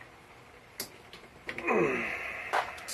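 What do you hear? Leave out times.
Metal clicks and scrapes of a screwdriver and security Torx bit on a diesel injection pump housing while a tight screw is worked.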